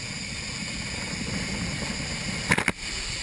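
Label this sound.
zip line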